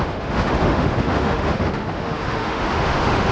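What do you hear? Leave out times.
Wind rushing over a motorcycle rider's helmet-mounted camera at road speed, a dense steady roar.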